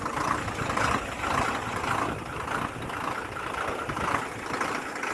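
A 12-wheel lorry's diesel engine idling steadily.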